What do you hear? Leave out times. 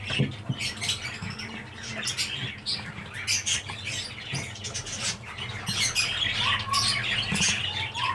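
Many small caged birds chirping and squawking on and off.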